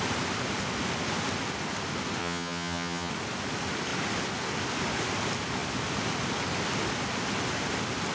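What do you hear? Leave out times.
Fast creek rushing and splashing over boulders in a narrow rock gorge: a loud, steady rush of whitewater.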